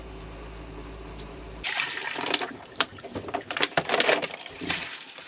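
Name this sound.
running water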